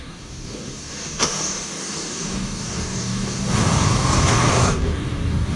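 Sport motorcycle engine starting about two seconds in and running steadily, louder for about a second near the end, after a single click about a second in.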